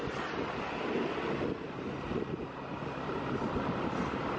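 Yamaha NMAX scooter being ridden, its engine running steadily under heavy wind rumble on the microphone.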